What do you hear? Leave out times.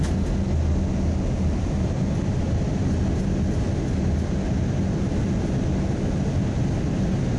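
Cabin noise of an Airbus A320 airliner in flight on its approach: the even rumble of the engines and rushing air, with a steady low hum under it.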